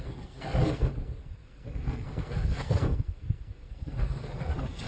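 Kinetic K2M dynamic soaring glider whooshing past at high speed, three swelling passes about two seconds apart, the last the sharpest. Under them a low gusty rumble of wind on the microphone.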